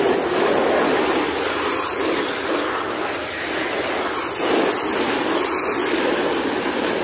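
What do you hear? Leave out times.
Garden hose spray nozzle jetting water onto a tied ice-dyed cotton onesie on a plastic tray, rinsing out the dye.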